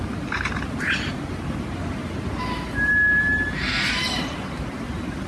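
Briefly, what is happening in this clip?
Superb lyrebird giving a string of short, noisy mimicked calls.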